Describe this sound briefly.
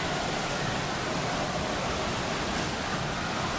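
Steady rush of water pouring and spraying down from water-park play fountains onto a shallow splash pool.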